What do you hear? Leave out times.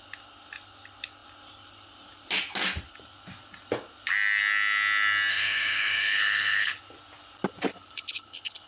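Plastic and metal parts of a partly disassembled cordless hair clipper clicking and knocking as they are handled and screwed together with a small screwdriver.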